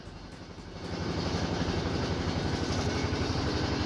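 A boat's engine running with a fast, steady pulse, growing louder about a second in as the boat gets under way across open water.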